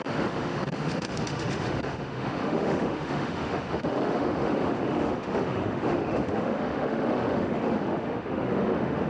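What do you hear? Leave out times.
Wind buffeting the microphone of a helmet-mounted action camera during a downhill ski run, mixed with the steady hiss of skis on groomed snow.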